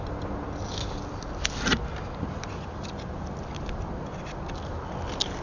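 A fillet knife cutting along the back of a sheepshead on a plastic cooler lid: small crackling scrapes, with two sharp clicks about two seconds in, over a steady low background rumble.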